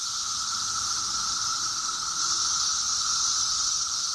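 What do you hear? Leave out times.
A dense chorus of 17-year periodical cicadas singing in the trees: a steady high hiss with a lower droning tone beneath it, holding unbroken.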